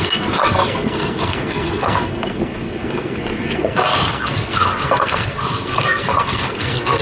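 A metal spoon clinking and scraping against a stainless steel plate in scattered light taps as spice paste is spooned onto fish.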